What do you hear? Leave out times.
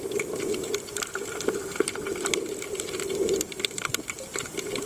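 Underwater sound picked up by a camera on a shallow rocky reef: a steady watery hiss full of dense, sharp crackling clicks.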